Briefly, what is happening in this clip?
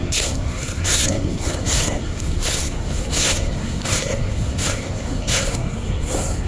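A long silver sea fish being scaled on a bonti, the upright curved blade on a floor stand.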